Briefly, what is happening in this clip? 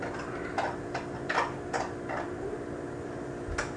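Light, scattered clicks and ticks of a spoon against a stainless steel pot as salt is added to the vegetable water, over a steady hum.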